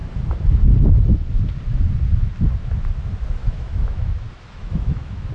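Wind buffeting the microphone: an uneven low rumble that swells in a gust about half a second in, then eases.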